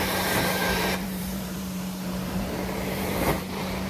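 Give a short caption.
Carpet-cleaning extractor running steadily.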